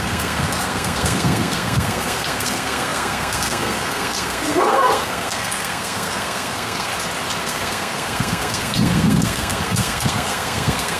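Heavy thunderstorm rain falling steadily, a constant hiss of rain on surfaces. A short rising pitched sound comes about four and a half seconds in, and a few low thumps follow near the end.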